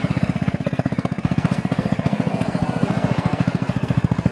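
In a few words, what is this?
scooter exhaust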